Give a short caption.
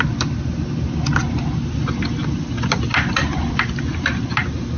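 Irregular light clicks and taps of plastic wire connectors and wires knocking against a hoverboard's opened housing as a wire harness is pushed through it.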